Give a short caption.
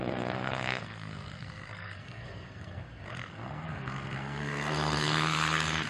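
Off-road motocross bike engines revving hard and shifting as the bikes race past, the engine note repeatedly climbing and dropping in pitch, sometimes with more than one bike at once.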